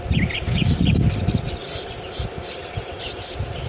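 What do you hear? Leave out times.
Dusky woodswallows chirping: a fast, continuous run of short, high chirps.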